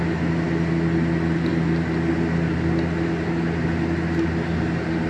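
A steady low machine hum at an even level, with a few faint light ticks.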